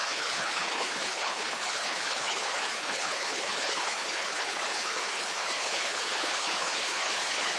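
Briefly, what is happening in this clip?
Heavy rain pouring steadily onto forest foliage, a dense, even hiss.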